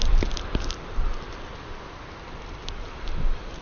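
Strong gusting wind buffeting the camera's microphone: a low rumble that eases in the middle and builds again near the end.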